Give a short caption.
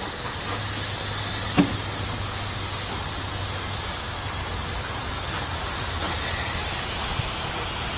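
Pressurized nitrous oxide hissing steadily from a leak in a freshly installed nitrous system near the solenoid. The owner suspects a bad solenoid or a fitting not screwed in all the way.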